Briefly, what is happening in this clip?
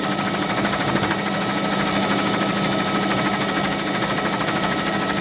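Steady motor and rotor drone of the aircraft carrying the aerial camera, unchanging throughout with a low hum and a few faint steady whines above it.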